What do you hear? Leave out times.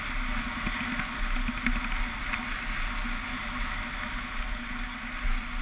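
Steady wind rushing over an action camera's microphone during a fast ski descent, with a low rumble and the continuous hiss of skis sliding on groomed snow.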